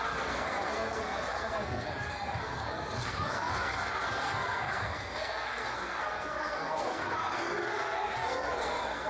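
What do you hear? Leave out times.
Basketball bouncing on a hardwood gym floor during live play, with spectators' and players' voices and shouts echoing through a gymnasium.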